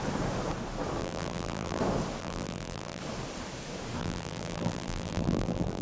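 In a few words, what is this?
thunder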